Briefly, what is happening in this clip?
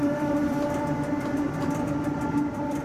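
Cab of a Rhaetian Railway Ge 6/6 II electric locomotive under way: a steady electric hum over the rumble of wheels on rail, with light clicking from the track.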